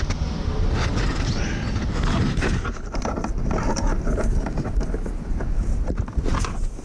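Close handling noise of a fish finder cable and plastic cable-seal parts being worked by hand: irregular clicks, taps and rustles over a steady low rumble.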